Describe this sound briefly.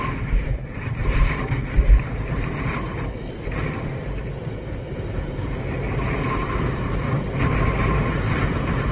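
Longboard wheels rolling on rough asphalt, mixed with wind buffeting the camera microphone.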